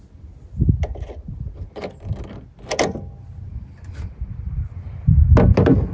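Hand tools clinking and knocking against metal parts in a truck's engine bay: a few sharp clicks, the loudest about two and a half seconds in and a quick pair about five and a half seconds in, over low rumbling handling noise.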